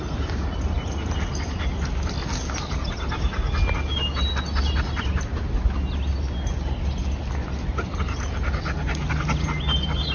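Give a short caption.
A dog panting, quiet and fairly even throughout.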